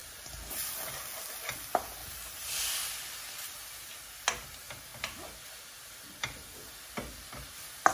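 Sliced vegetables sizzling in a hot wok as a wooden spatula stirs and tosses them, with sharp knocks of the spatula against the wok about once a second, the loudest near the end.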